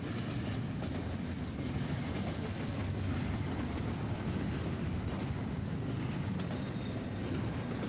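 Double-stack intermodal freight cars of a long CSX train rolling past: a steady low rumble of steel wheels on the rails.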